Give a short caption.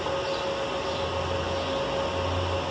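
Stick-welding arc from a 3/32-inch electrode on steel plate, crackling and sizzling unevenly with sharp spatter pops as a weaving bead is laid.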